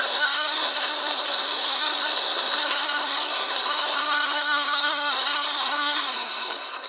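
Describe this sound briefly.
Electric mixer grinder running at full speed, grinding a wet mustard-seed, garlic and spice paste.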